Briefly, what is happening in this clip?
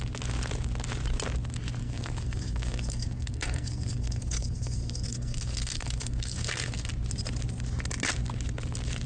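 Dyed gym chalk crushed and crumbled by hand: irregular crunching with sharp snaps as the chunks break apart, over a steady low hum.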